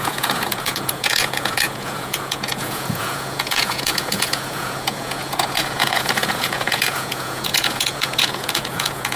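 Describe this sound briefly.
Small screwdriver clicking and scraping on the screws of a Lenovo IdeaPad Flex laptop's plastic bottom case. The clicks come in an irregular run of short clusters.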